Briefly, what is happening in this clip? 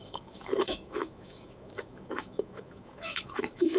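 Close-up chewing and biting of a mouthful of Buldak spicy instant noodles: irregular wet mouth clicks and smacks.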